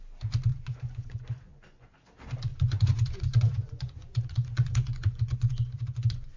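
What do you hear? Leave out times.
Typing on a computer keyboard: quick runs of key clicks in several bursts.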